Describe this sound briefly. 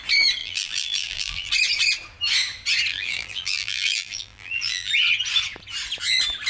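Red-rumped parrots chirping and squawking, a busy run of short, high, rapidly repeated calls.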